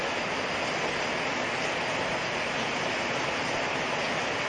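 Heavy rain falling steadily, a loud, even rushing noise with no break.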